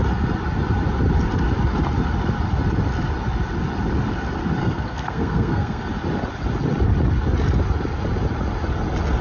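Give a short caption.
Wind buffeting the microphone and tyre noise from a bicycle descending a paved road, a loud, steady rush that swells and eases with speed.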